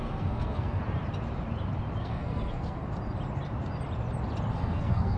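Steady outdoor background rumble with faint, scattered bird chirps.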